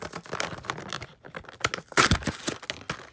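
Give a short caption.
Crinkling, crackling and tearing of a die-cast toy car's blister pack, a clear plastic bubble on a cardboard card, being pulled open by hand.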